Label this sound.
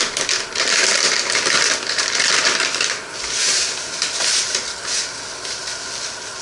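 paper bag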